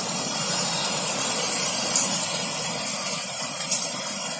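Heavy monsoon rain falling steadily.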